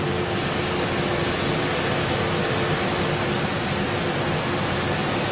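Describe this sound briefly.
Boeing 737 MAX 8's CFM LEAP-1B jet engines running at low thrust while taxiing.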